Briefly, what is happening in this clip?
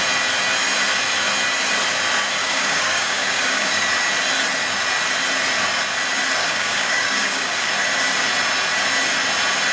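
Eibenstock electric paddle mixer switched on and running, its motor giving a steady whine as the paddle stirs a sandy mortar mix in a tub.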